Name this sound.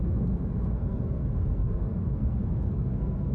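car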